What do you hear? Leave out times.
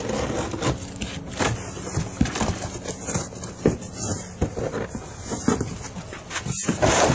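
Cardboard shipping box being opened by hand: flaps pulled up and folded back, with crinkling and rustling of the plastic-wrapped parts and packing inside, coming in irregular bursts and knocks.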